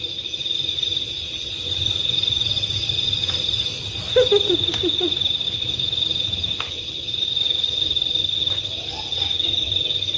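A steady, high-pitched drone of forest insects, with a short falling run of about five low notes, like a laugh, a little past four seconds in. This is the laugh-like sound that the hikers took for a kuntilanak laughing.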